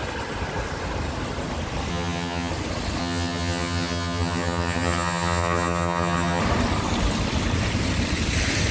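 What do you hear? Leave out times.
Wet-street traffic: tyres of passing cars hissing on the rain-soaked road, swelling and fading as several cars go by, with a steady low rumble of wind on the microphone.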